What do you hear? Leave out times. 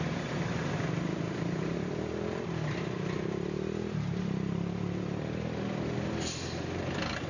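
Old truck's engine running as the truck drives up and turns past close by, over steady street traffic and motorbikes.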